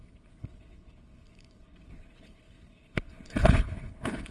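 A low hush of wind and water, then near the end a sharp knock and a few loud splashing bursts as a hooked snook thrashes at the surface beside the boat.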